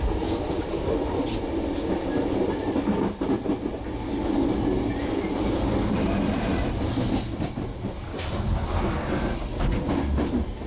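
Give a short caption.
Intercity passenger train coaches running over the track, heard from the vestibule by the door: a steady rumble of the wheels with sharp clacks over rail joints and points.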